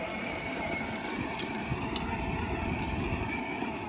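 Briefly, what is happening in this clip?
Battery-powered John Deere ride-on toy tractor driving: a steady electric motor and gearbox whine over the rumble of its hard plastic wheels rolling on concrete.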